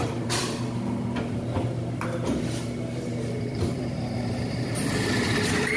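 Bench drill press motor running with a steady hum, with a few metal clinks as square steel tubing is handled at the press. Near the end the bit cuts into the steel, the sound growing louder, with a brief high squeal.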